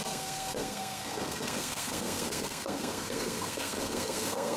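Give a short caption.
Ground green chillies, onion and ginger-garlic sizzling in hot ghee in a metal karahi, with a steady hiss. A steel ladle stirs the mix, scraping and clicking against the pan now and then.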